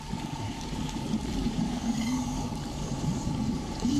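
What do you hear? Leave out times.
Scuba diver breathing through a regulator underwater.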